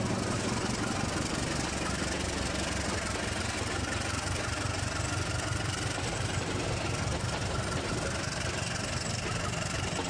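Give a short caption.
Diesel-electric locomotive hauling a passenger train past at low speed.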